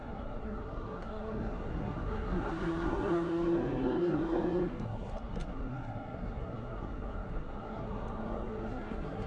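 Aston Martin One-77's 7.3-litre V12 accelerating hard, heard from inside the cabin. The engine note climbs steadily through a gear for about five seconds and is loudest near the top. The pitch drops as the six-speed single-clutch paddle-shift gearbox upshifts just after the start and again about five seconds in.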